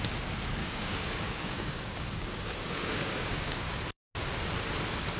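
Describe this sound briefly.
Heavy rain pouring down in a kalbaishakhi (nor'wester) storm.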